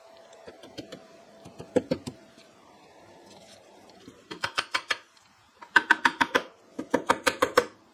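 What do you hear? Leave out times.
Hand ratchet wrench clicking in quick runs of strokes as the bolts of a milling machine gearbox's front cover are run down.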